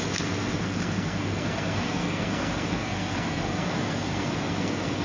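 Steady low hum of room air conditioning, with two light clicks near the start and a faint high whine for a couple of seconds mid-way.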